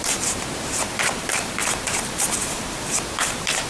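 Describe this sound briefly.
Tarot cards being shuffled by hand: faint, irregular flicks and clicks of card stock sliding against card.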